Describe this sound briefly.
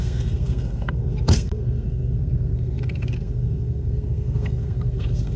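Sheet of paper handled and rustling, with small scratching clicks.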